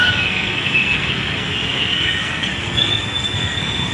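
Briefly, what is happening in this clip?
Steady low rumble and hiss of road traffic passing beside the platform.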